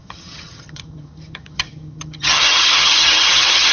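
A few light clicks of tool handling, then about two and a half seconds in a cordless driver starts and runs steadily, spinning out a loosened water pump bolt.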